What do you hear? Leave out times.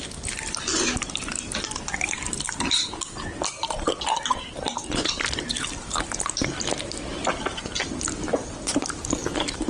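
A person eating khichdi by hand and chewing soft mouthfuls close to the microphone, with many small, irregular wet mouth clicks and smacks.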